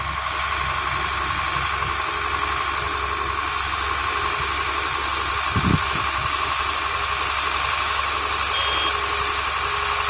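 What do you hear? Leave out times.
A heavy construction machine's engine idling steadily.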